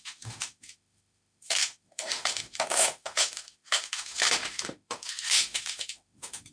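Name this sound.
packaging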